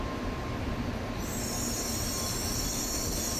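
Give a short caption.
N700A-series Shinkansen train moving slowly along the platform as it pulls out of the station, a steady low rumble.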